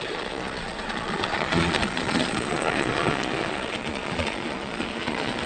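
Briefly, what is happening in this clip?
Hornby OO gauge Princess Coronation Class model steam locomotive running along the layout's track.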